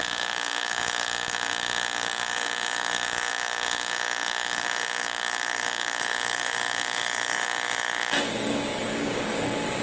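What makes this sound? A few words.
TIG welding arc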